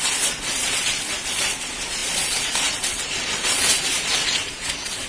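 Clear plastic packaging crinkling as it is handled and pulled open, an irregular run of small crackles.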